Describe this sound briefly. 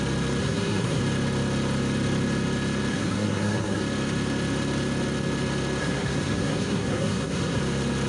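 Vehicle engine running at a steady, unchanging pitch with road noise while driving, heard from inside the cabin.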